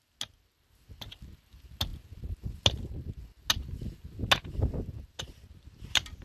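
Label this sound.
hoe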